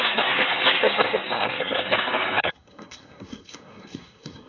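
Dog splashing into a swimming pool and paddling, with churning water noise that cuts off about two and a half seconds in. Then faint scratches and light clicks as a puppy scrabbles on a plastic spinning toy.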